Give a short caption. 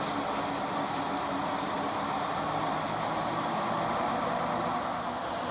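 John Deere 10A hammer mill running steadily, belt-driven by a tractor engine under load, as ears of corn are fed in and ground into feed.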